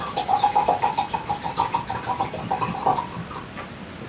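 Dark alcohol tincture pouring from a small bottle into a wine glass: a faint, irregular gurgle of liquid that stops about three seconds in, with a sharper click just as it ends.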